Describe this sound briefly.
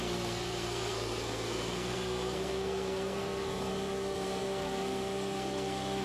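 An engine running steadily.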